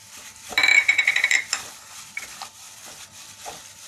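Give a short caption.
A plastic-bagged hand mixing raw chicken pieces with ginger-garlic paste in a cut-glass bowl: soft rustling of plastic and wet meat with scattered small clicks against the glass.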